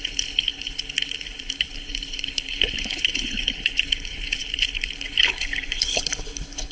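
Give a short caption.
Water splashing and dripping over a steady high-pitched hiss.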